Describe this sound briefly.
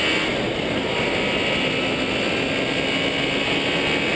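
A vehicle being driven along a road: its engine runs under a loud, steady rush of road and wind noise, the engine note slowly rising in places.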